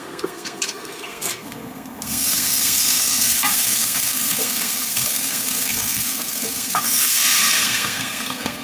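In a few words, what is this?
knife, frying pan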